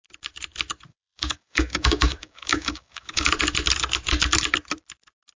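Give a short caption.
Typing on a computer keyboard.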